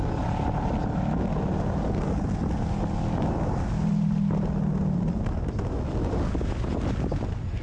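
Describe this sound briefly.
Motorcycle engine pulling away.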